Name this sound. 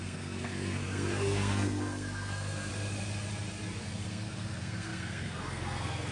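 motor vehicle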